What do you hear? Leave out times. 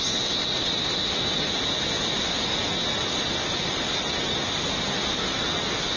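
Rainforest insect chorus.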